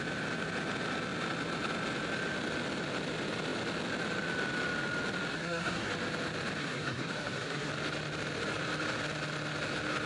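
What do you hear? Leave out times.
Motorcycle engine running at road speed under a steady rush of wind and road noise. The engine note falls and rises again a few times as the throttle is eased and opened through the curves.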